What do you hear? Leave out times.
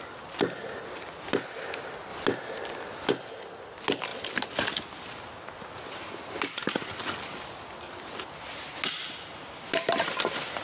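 Axe splitting a round of firewood set on a log.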